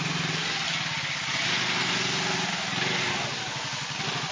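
Hero Splendor motorcycle and Maestro scooter, both single-cylinder four-strokes, running in low gear under load as they churn through loose rice straw to thresh the paddy. A steady engine beat swells and eases a few times as the riders throttle on and off.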